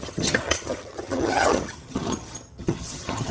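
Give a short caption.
Backpack zipper pulled back and forth, several short rasps with clicks between them.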